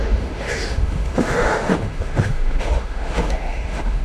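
Footsteps on snow, about two steps a second, with one sharper, louder knock about one and a half seconds in.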